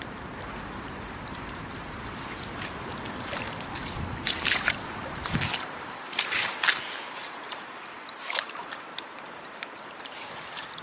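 Floodwater rushing across a paved footpath in a shallow, fast stream, with several louder splashing bursts between about three and a half and eight and a half seconds in. A low wind rumble on the microphone stops about halfway.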